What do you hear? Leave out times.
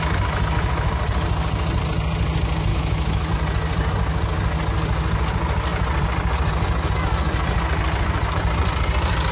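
Tractor engine running steadily at a fixed speed, powering the mounted crop sprayer's pump.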